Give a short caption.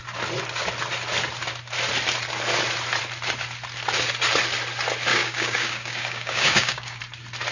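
Small plastic bags of diamond-painting drills crinkling as they are handled and laid out on a plastic-covered canvas.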